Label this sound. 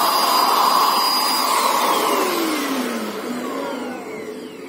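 paint sprayer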